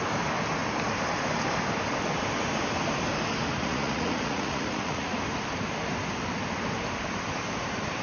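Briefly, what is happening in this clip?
Steady roar of highway traffic with no clear engine note, swelling and easing a few times.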